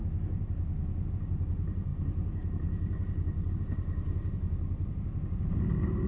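CFMoto X8 ATV's V-twin engine running at low speed with an even pulsing note and a thin steady whine above it, getting louder near the end.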